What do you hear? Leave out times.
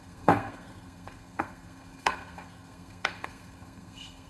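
Persian longhair cat pawing at a door while standing on her hind legs, her paws striking it in sharp, irregular knocks, five or so, one much louder than the rest.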